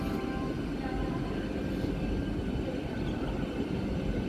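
Vande Bharat Express electric multiple-unit train, a steady rumble and hum with no sudden knocks or horn.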